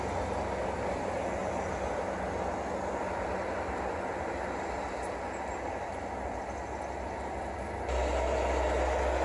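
Steady low outdoor rumble with no clear pitch, which jumps suddenly louder about eight seconds in.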